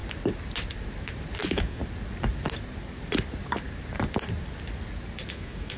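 A dozen or so faint, irregular clicks and taps, spread unevenly over several seconds.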